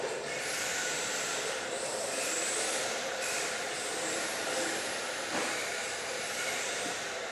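Electric RC drift cars running on the track: a steady hiss of tyres sliding, with high motor whines that shift in pitch.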